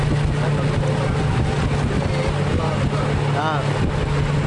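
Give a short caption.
Small river boat's outboard motor running steadily under way.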